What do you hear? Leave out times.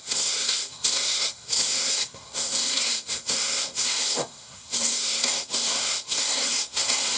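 Wood lathe running with a steady hum while a turning tool cuts the spinning spalted maple and mahogany bowl, a scraping, shaving sound.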